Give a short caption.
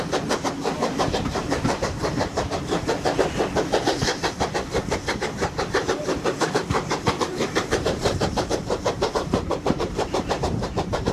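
Steam locomotive hauling the train, its exhaust beats making a fast, steady chuffing rhythm, mixed with the coaches running over the track.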